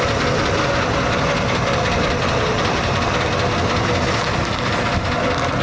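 Ford F-150 pickup's engine running steadily at low speed as the truck pulls forward and turns past close by.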